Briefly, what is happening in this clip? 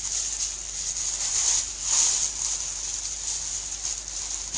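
Clear plastic wrapping crinkling and rustling as it is crumpled and pulled off a small hammered-steel handi serving pot.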